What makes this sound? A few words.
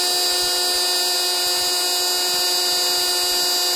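spray gun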